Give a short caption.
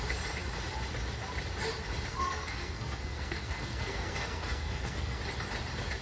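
Freight cars (covered hoppers, boxcars and tank cars) rolling past on steel wheels: a steady rumble with the clickety-clack of wheels over the rails.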